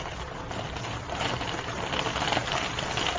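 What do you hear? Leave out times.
Rain falling steadily.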